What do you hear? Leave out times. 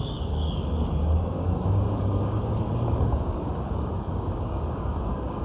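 City street traffic heard from above.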